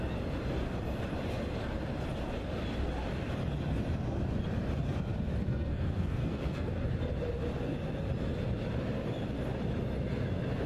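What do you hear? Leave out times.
An intermodal freight train's double-stack container cars and trailer flatcars rolling past: a steady rumble and clatter of steel wheels on rail.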